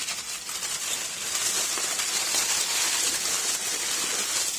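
Aluminium foil rustling and crinkling as it is unwrapped by hand from around a bag of live shrimp. It makes a dense crackle that is heaviest from about one and a half seconds in until near the end.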